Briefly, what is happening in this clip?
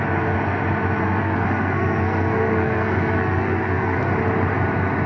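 Hitachi Zaxis 200 hydraulic excavator's diesel engine running steadily, a constant drone with no change in pitch.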